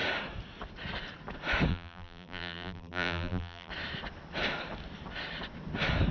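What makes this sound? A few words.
running footsteps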